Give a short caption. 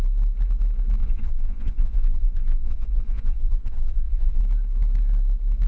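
Jeep driving up a rough dirt and gravel trail, heard from outside on the hood: a steady low rumble of the engine and tires, with continuous crackle and buffeting on the microphone.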